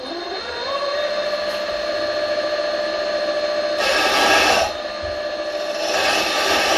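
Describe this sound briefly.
Milling machine spindle spinning up.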